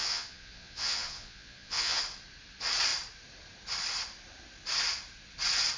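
Seven short hisses of air, about one a second, as pressure is pumped into the control port of a VW switchable coolant pump to push its impeller shield closed.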